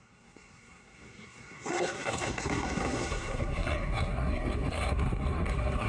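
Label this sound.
wind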